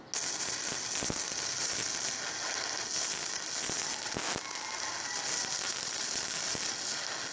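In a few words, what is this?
welding arc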